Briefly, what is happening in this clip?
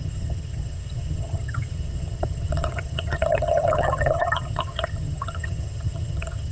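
Underwater ambience.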